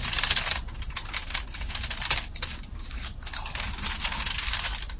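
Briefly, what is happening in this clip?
Thin clear plastic packaging crinkled and scratched by hand, close to the microphone: irregular crackles and scrapes.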